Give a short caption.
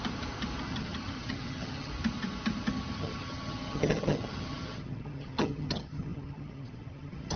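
A bus engine running steadily.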